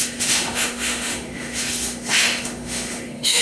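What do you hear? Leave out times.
A kickboxer's sharp breaths and shoes scuffing and landing on foam floor mats while throwing roundhouse kicks: a few short bursts.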